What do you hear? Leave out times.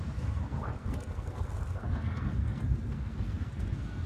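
Roller coaster train running fast along a steel track: loud wind buffeting the microphone over the rumble of the train.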